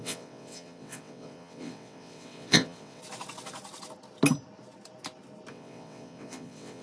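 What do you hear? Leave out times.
Kitchen items being picked up and set down on a stone countertop: scattered clinks and knocks of glass and bottles.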